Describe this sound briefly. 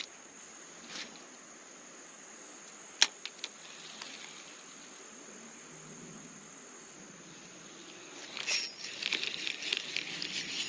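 Insects calling in a steady high-pitched drone, with a few sharp clicks.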